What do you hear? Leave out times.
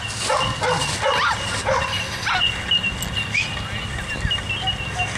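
A dog barking in short, scattered barks, some coming in quick runs of two or three.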